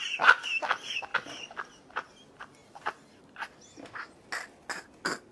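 A man's helpless laughter: a high wavering laugh at first, then a long run of short wheezing gasps, about two a second.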